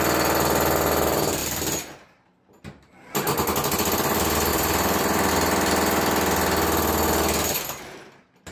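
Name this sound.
jackhammer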